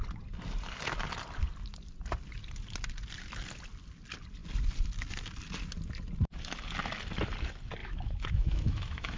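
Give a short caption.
Hands groping and scooping through wet mud and shallow water among water hyacinth, with irregular sloshing, squelching and splashing.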